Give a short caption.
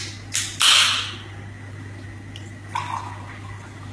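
A can of Kirks Ginger Beer being opened.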